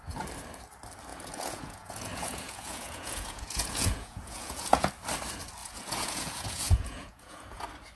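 Protective wrapping rustling, crinkling and tearing as an Android TV box is lifted out of its cardboard packaging and unwrapped, with two sharp knocks, one a little past the middle and one near the end.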